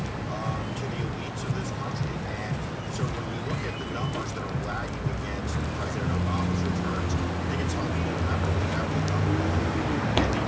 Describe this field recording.
Election Night in Brooklyn. Zoom H4n